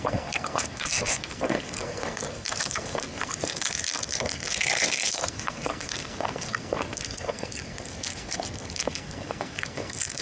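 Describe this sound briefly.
Close crunchy biting and chewing of raw vegetables, with many irregular crisp snaps and crunches and a few louder bursts.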